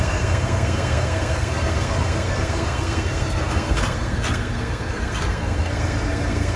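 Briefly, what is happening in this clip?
KSRTC bus on the move: the diesel engine's steady low rumble together with road and tyre noise.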